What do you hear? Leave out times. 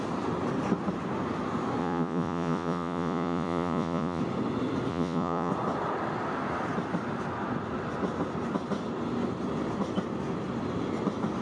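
Long freight train of pocket wagons carrying semi-trailers rolling past, its wheels and wagons rattling with a clickety-clack.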